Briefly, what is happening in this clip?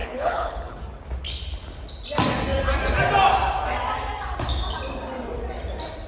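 A volleyball being hit during a rally.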